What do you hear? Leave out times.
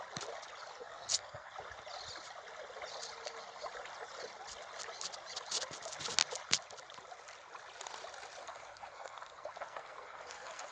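River water running, a steady sound of flowing water, with a few sharp clicks or knocks scattered through it.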